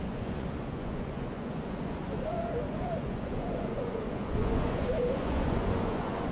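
Northern elephant seals, females and young, giving wavering calls from about two seconds in, over the steady wash of surf.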